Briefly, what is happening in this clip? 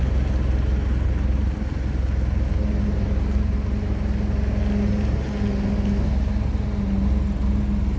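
Demag V72 mobile crane's air-cooled Deutz F4L912 four-cylinder diesel running steadily while the crane drives.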